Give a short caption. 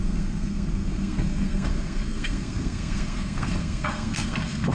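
Outdoor ambience under a steady low rumble.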